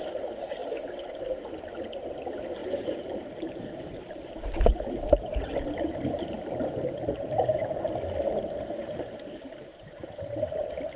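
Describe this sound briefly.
Muffled water gurgling and sloshing, with three dull low thumps.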